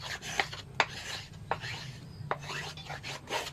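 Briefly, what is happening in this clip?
Knife blade shaving curls of wood off a wooden mandau blank in short, irregular scraping strokes, some louder than others. A faint steady low hum runs underneath.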